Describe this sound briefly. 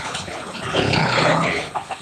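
Pigs grunting in a run of short, irregular grunts, with a few knocks, as a boar noses a gilt that is coming into heat.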